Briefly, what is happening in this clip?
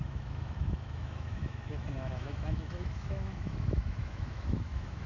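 Motorcycle engine running as it rides along a street.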